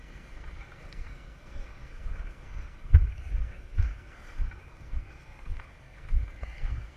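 Footsteps through tall, wet grass picked up by a body-worn camera's microphone: dull low thuds about every half to one second over a rustling, rumbling noise, the loudest thud about two and a half seconds in.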